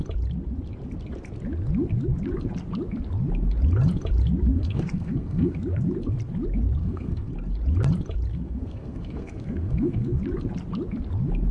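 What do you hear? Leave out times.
Underwater bubbling ambience: a dense stream of low gurgling bubbles, each rising briefly in pitch.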